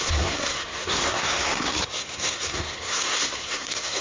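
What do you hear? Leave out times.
Handling noise from camping gear: a run of quick clicks, knocks and rattles of small hard objects, a few sharp ones louder than the rest, over a steady hiss.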